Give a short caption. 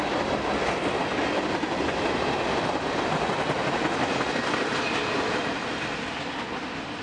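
Freight cars of a manifest train, tank cars and refrigerated boxcars, rolling past with a clickety-clack of steel wheels over the rails.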